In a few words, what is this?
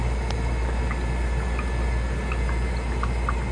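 machinery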